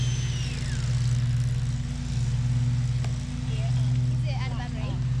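A high electric whine wavering in pitch, then falling away about half a second in: the electric ducted fan of a 90 mm model F-22 jet winding down. Under it a steady low engine drone runs throughout, and a child's voice comes in near the end.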